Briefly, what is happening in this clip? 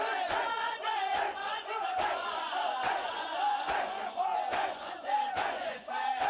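A large crowd of male mourners performing matam.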